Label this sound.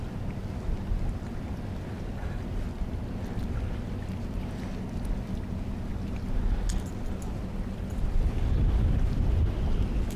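wind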